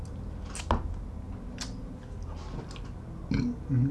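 Straw sipping from a plastic drink cup stops at the start, followed by a couple of sharp clicks as the cup and lid are handled and set down. Near the end comes a short, low throaty sound.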